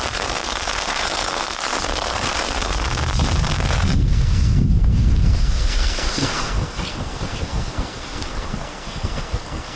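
Wind blowing across the microphone: a steady rushing hiss, with heavy low buffeting from a strong gust in the middle.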